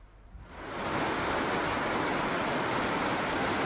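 Heavy rain pouring down in a steady, dense hiss that fades in about half a second to a second in.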